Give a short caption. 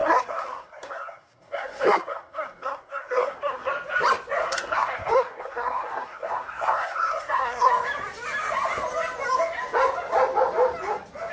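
Many shelter dogs barking and yipping together in an unbroken chorus.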